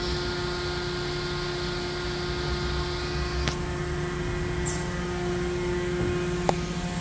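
DMG Mori NTX 1000 CNC machine running a cutting cycle with coolant spraying inside its closed enclosure: a steady machine hum with several steady tones over a light hiss. Two sharp ticks come about three and a half and six and a half seconds in.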